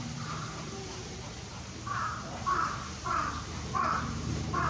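A bird calling five times in quick, even succession, starting about two seconds in, over a steady low hum.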